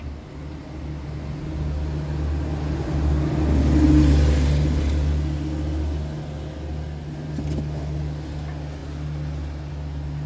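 Motor vehicle engine running with a steady low hum, swelling louder about halfway through and then easing back.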